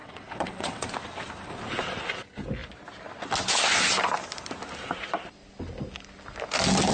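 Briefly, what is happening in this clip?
A car tyre rolling over and crushing things on asphalt: a series of sharp cracks and crackling.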